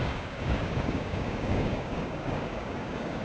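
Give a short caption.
Sea surf breaking and washing up a sandy beach, with wind rumbling on the microphone.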